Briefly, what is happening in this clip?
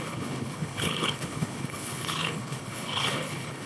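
Domestic cat purring while its head is stroked.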